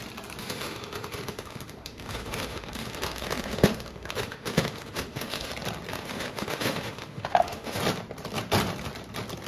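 Clear plastic bag of dried noodles crinkling and crackling as it is handled and slit open with a knife: a steady run of irregular sharp crackles and clicks.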